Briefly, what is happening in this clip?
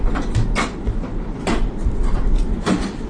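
Irregular light clicks and ticks, about a dozen, from small objects being handled off to one side.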